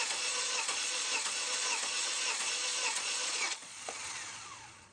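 A 2001 Chevy Cavalier's 2.2-litre four-cylinder engine is cranked over by the starter without firing, for a compression test, with an even pulse about twice a second. The cranking stops a little under three and a half seconds in, and the engine spins down with a falling whine.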